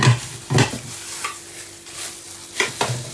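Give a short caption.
Irregular knocks and clicks of things being handled on a kitchen counter beside an electric juicer, a few of them sharp and loud, over a faint steady hum.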